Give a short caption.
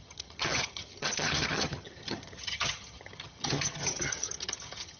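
Irregular plastic clicks and knocks as the dishwasher's pump motor is handled and worked free from its clips.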